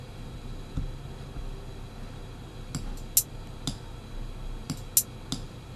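Computer mouse clicking, a handful of short, sharp clicks in small irregular clusters from about two and a half seconds in, over a quiet room.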